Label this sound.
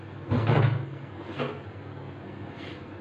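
kitchen clatter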